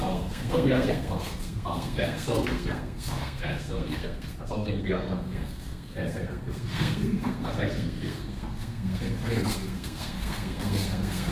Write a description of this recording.
Elderly choir, Vocal exercises